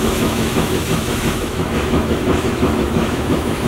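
Steady low background rumble of room noise, with no distinct clicks or knocks; the sausage slices being set down make no clear sound.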